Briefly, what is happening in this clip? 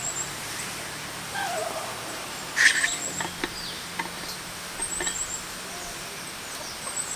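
Light clicks and taps of coffee gear being handled on a table.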